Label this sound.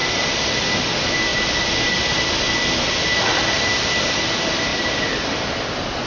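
factory machinery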